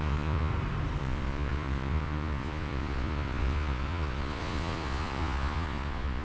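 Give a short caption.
Urban street traffic: a steady low rumble with cars swelling past a few times.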